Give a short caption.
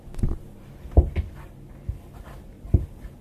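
Hands kneading soft cookie dough in a mixing bowl: irregular soft thumps and squishes as the dough is pressed, folded and turned.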